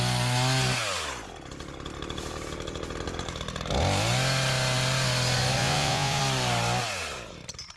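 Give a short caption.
Battery-powered chainsaw cutting through a dead stick in two runs.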